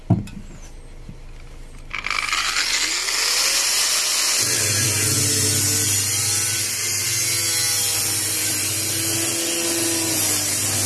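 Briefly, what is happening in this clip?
Grinder with an abrasive cutting disc slicing through the car's sheet-steel rear panel.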